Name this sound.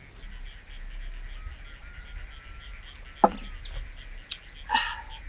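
insects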